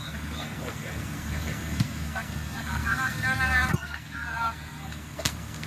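Distant shouts and calls of football players, with one drawn-out call about three seconds in and a few sharp knocks, over a steady low rumble.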